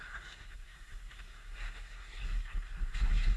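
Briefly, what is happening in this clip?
Wind buffeting a moving camera's microphone as a steady low rumble, with the hiss of sliding through deep powder snow swelling several times during the descent.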